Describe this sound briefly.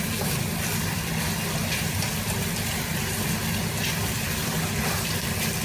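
Chopped onion and mushrooms sizzling in butter and olive oil in a steel sauté pan, with the clicks of a spatula stirring them, over a steady low hum.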